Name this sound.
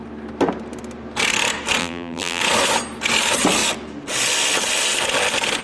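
power ratchet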